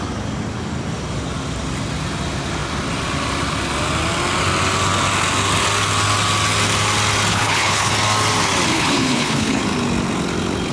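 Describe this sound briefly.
A motor vehicle passing by.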